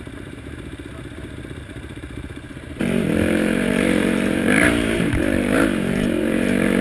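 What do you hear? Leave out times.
Dirt bike engines idling at a stop.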